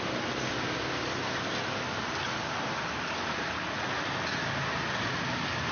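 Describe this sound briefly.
Steady street traffic noise, with a few light clicks of a metal spoon against a clay mortar as papaya salad is tossed.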